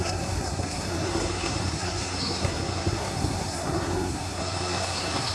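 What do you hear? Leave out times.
Crawler bulldozer working steadily, its diesel engine running under load with the clatter of its steel tracks as it pushes its blade through brush.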